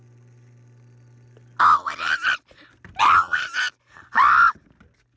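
A person's voice screaming in three loud, wordless cries, starting about one and a half seconds in, over a faint low steady hum.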